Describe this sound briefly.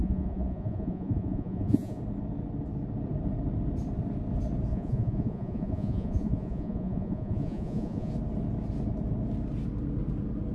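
Mercedes-Benz O530 Citaro city bus under way, heard from inside the passenger cabin: a steady engine and road drone.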